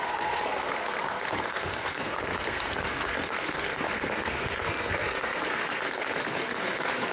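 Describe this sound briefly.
Audience and cast applauding in a theatre, steady clapping throughout, opening with a brief high-pitched whoop from the crowd.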